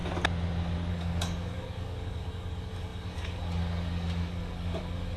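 A few scattered light clicks of small wiring parts being handled at the under-hood fuse box, over a steady low hum.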